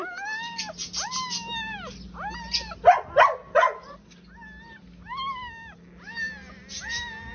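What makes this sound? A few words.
puppy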